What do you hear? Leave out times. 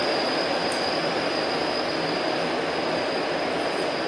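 Montreal Metro MR-73 rubber-tyred train running and slowing as it pulls into a station.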